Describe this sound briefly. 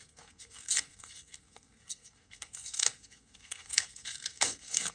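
Dry, papery outer scales of an amaryllis bulb being scraped with a knife and torn away by hand.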